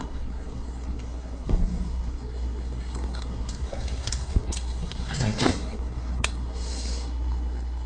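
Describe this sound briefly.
Eating-table handling noises close to the microphone.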